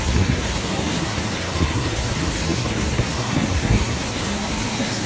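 Waterfall pouring into its plunge pool, heard close up: a steady, loud rush of falling water with a deep, uneven rumble underneath.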